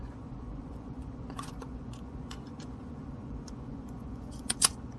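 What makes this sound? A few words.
computer chip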